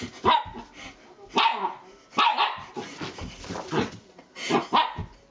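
Elderly Shiba Inu barking in a run of short, sharp barks about once a second. This is its excited fuss before pooping indoors.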